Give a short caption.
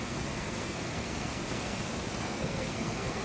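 Waterfall plunging over a rock face into a pool.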